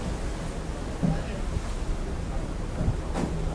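Steady rushing noise of wind and sea on a ship's open deck, heaviest in the low end, with faint voices now and then.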